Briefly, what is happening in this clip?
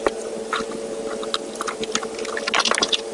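Scattered small clicks and taps of hands working rubber fuel lines and a grommet onto a small trimmer carburetor.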